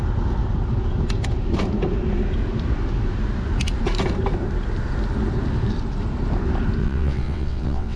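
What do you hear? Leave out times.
Wind rushing over a bike-mounted GoPro action camera's microphone while riding, a steady low rumble.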